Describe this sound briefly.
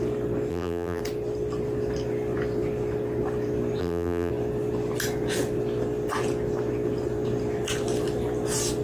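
Close-up eating sounds of mutton curry and rice eaten by hand.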